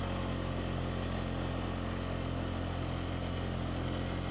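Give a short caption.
Polaris Sportsman ATV engine running steadily.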